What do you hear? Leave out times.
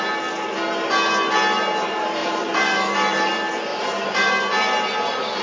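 Church bells pealing, several bells of different pitch struck over and over so that their tones overlap without a break.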